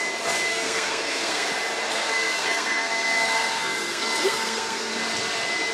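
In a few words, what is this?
motor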